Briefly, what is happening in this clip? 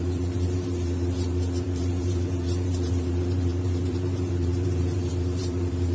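A steady machine hum, with a low drone, several fixed tones above it and a hiss, running unchanged. Faint light crinkles come from plastic gloves handling a kabab patty.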